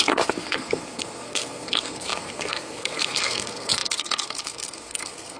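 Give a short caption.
A poodle puppy scrabbles and nips close to the microphone, making a quick irregular run of clicks, crinkles and rustles.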